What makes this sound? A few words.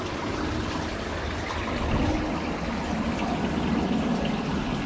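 cat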